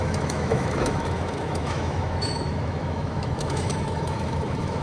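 Metal lathe running with a truck wheel hub spinning in its chuck: a steady mechanical hum, a faint steady whine from about a second in, and scattered light clinks.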